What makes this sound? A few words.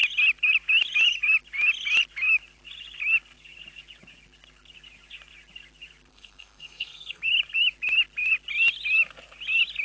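budgerigar chick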